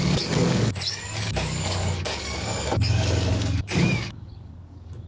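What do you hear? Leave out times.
Cordless Milwaukee impact driver hammering out the bolts and screws that hold a car's rubber seals.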